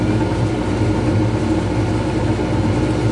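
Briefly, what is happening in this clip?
Wood lathe running steadily, its motor and drive humming as it spins an acrylic resin pen blank on a mandrel.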